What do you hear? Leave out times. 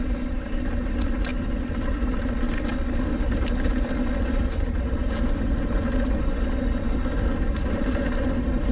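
Wind rushing over the action-camera microphone and tyres rolling over a dirt trail on a Trek Roscoe hardtail mountain bike, with knocks and rattles from the bike over bumps.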